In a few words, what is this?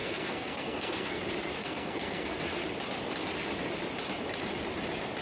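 freight train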